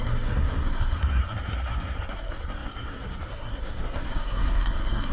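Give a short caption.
Go-kart engine running.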